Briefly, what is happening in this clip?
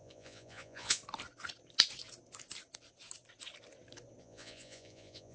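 Glossy slime being squished and folded by hand, giving irregular clusters of sticky clicks and crackling pops with quieter stretches between them.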